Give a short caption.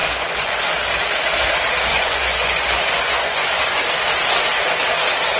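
Lego City 60197 passenger train running on plastic track: a steady rolling, rattling noise from its wheels and motor.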